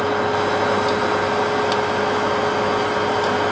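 Steady electrical hum with one constant tone, and a couple of faint ticks.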